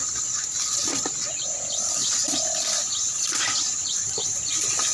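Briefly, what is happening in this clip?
Asian elephants browsing in scrub: scattered sharp cracks and snaps of branches and rustling leaves as they feed.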